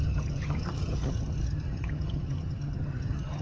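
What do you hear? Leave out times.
Steady wind rumble on the microphone and small waves lapping against a kayak's hull, with a few faint light ticks.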